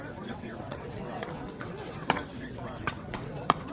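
Pickleball paddles striking the plastic ball: a few sharp pops, the loudest about halfway through and near the end, as a rally is played.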